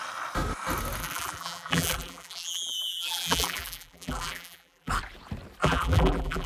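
A run of heavy thuds and crashing impacts from a violent struggle, with a short high wavering shriek about two and a half seconds in.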